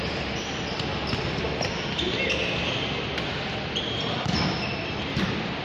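Futsal ball being kicked and thudding during play, with a few sharper thumps about four and five seconds in, over players' distant calls.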